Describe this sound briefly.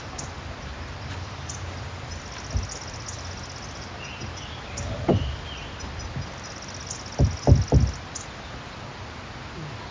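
Wooden lumber knocking on wood as boards and posts are handled at the deck edge.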